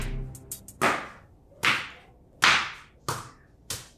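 A long-handled floor broom slapped hard against a tiled floor, about six sharp smacks roughly every three-quarters of a second, each ringing briefly in the tiled room.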